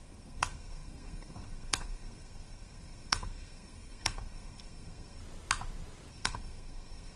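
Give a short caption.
Computer mouse clicking faintly.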